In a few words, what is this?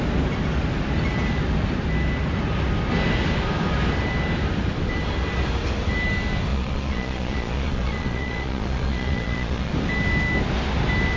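reversing alarm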